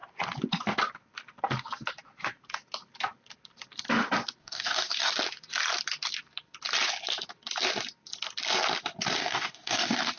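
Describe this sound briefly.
A sports card pack being torn open and handled: irregular bursts of tearing, crinkling wrapper and rustling, coming in clusters with short pauses between.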